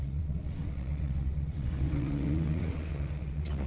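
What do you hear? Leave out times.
Off-road engines run steadily on a rock trail.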